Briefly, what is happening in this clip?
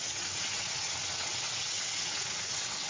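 Small parshe fish (gold-spot mullet) shallow-frying in hot mustard oil in a steel kadai: a steady sizzle, with light scrapes and clicks of a metal spatula turning the fish over.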